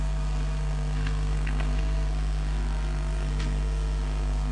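Steady electrical mains hum on the recording, with a few faint ticks.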